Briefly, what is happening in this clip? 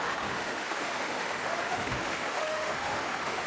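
Live audience applauding a joke: steady, dense clapping with no pause.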